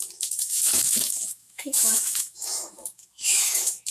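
Plastic wrappers on snack cakes crinkling in three short bursts as they are handled, mixed with a child's voice.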